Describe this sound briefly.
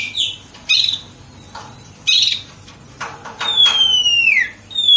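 Oriental magpie-robin singing: high phrases of sharp chips and fast rattling trills, broken by short pauses.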